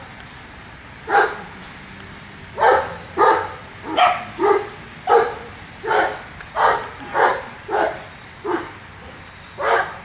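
A dog barking: a single bark, then a run of about a dozen barks, each short and sharp, spaced roughly half a second to a second apart.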